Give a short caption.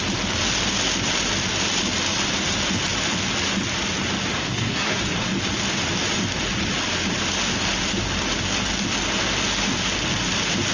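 Heavy downpour drumming on the roof and windshield of a Daihatsu Gran Max van, heard from inside the cab as a steady, dense roar of rain.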